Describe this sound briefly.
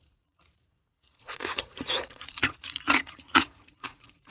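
Close-miked ASMR chewing of raw liver: soft, clicky mouth sounds that come in bursts, with a couple of short pauses between bites.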